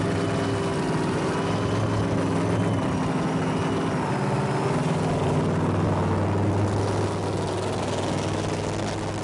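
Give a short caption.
Pro Mod Corvette drag car's race engine running at a steady idle, loud and even, with no big revs.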